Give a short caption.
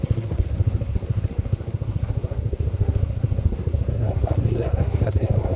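A steady, low engine-like hum that does not change, with faint voices now and then.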